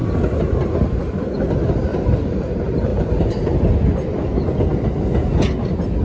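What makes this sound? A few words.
subway train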